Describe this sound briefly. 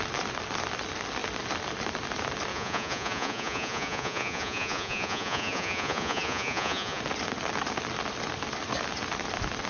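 Steady rain falling and pattering on surfaces, with a dense scatter of drop ticks. Faint high chirps come and go in three short runs.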